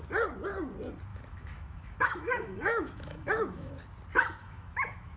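Dog barking and yelping in about eight short calls that rise and fall in pitch, in a resisting, protesting tone from a dog during a mating attempt.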